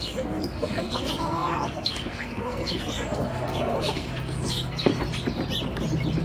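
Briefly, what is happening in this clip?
Backyard chickens clucking softly while pecking at food, with small wild birds chirping in short high notes.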